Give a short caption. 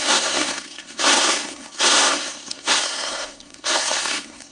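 Footsteps through last year's dry fallen leaves at a steady walking pace.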